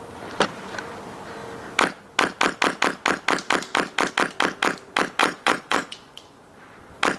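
Airsoft gun firing a fast string of single shots, sharp cracks at about five a second for some four seconds, then a short pause, one more shot and a few more near the end.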